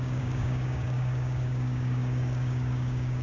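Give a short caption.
Piper Turbo Saratoga's turbocharged six-cylinder Lycoming engine and propeller at climb power just after takeoff, a steady low drone. Heard from outside the aircraft, under heavy wind rush over the microphone.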